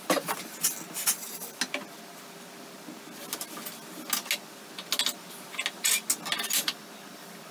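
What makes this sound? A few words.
cordless drill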